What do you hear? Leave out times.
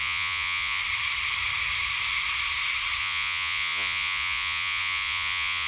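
Steady insect chorus: a continuous high buzz that holds at one level with no break or change in pitch.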